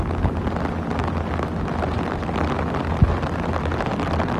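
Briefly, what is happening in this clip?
Steady rain falling on a plastic umbrella canopy, with an occasional louder single hit standing out.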